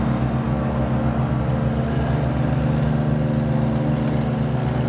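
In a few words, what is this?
diesel engine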